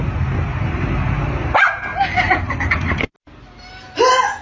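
Dog barking sharply about two seconds in, followed by a few short yips over a low background rumble. Near the end comes one short, high, pitched call.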